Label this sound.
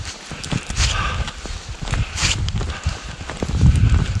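footsteps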